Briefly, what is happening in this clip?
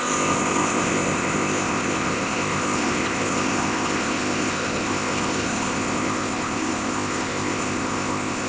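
Mini metal lathe running while its tool bit cuts an aluminium bar: a steady motor whine with a higher cutting tone over hiss.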